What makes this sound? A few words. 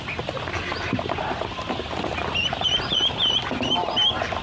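duckling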